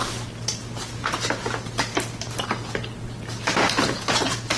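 Paper takeout bag rustling and crinkling as food containers are handled and packed into it, with scattered small clicks and a louder burst of rustling about three and a half seconds in.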